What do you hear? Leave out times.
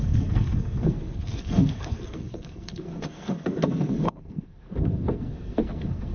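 Wind buffeting the microphone in a low rumble, with scattered sharp knocks and rustling as a monofilament fishing net is handled over the gunwale of a small open boat.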